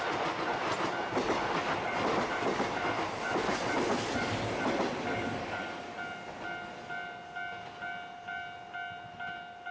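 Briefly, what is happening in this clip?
Level-crossing warning bell ringing steadily in even, repeated dings while a red electric train passes.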